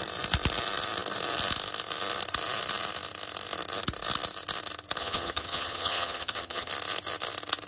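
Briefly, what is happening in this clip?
MIG welder arc crackling and hissing steadily while a bead is laid on a steel motor mount.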